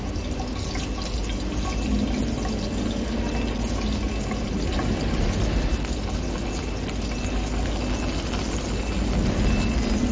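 Chopped seasonings (hot pepper, tomato, onion) frying in hot oil in a frying pan over a wood fire: a steady sizzle that picks up about half a second in.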